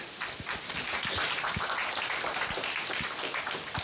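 Scattered applause from a small audience, with many separate claps that build about a second in and thin out near the end.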